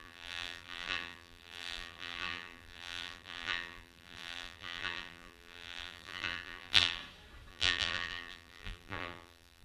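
Plate-loaded leg press rattling under use, its iron weight plates and sled clinking in a steady rhythm of small metallic clinks, with a few louder metal clanks near the end.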